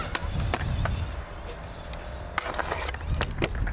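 Hard scooter wheels rolling over skatepark concrete with a steady rumble, broken by several sharp clacks and knocks and a short scrape about two and a half seconds in.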